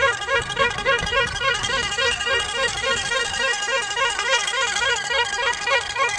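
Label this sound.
horn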